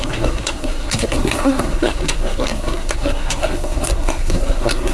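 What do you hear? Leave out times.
Close-up eating sounds: chewing, wet lip smacks and many short mouth clicks as rice and fried fish are eaten by hand, over a low steady hum.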